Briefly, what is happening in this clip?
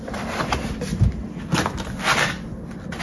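Foam packing inserts and plastic-bagged accessories being handled in a cardboard box: irregular knocks, scrapes and rustling.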